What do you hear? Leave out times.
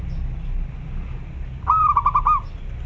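Zebra dove (local perkutut) cooing its call.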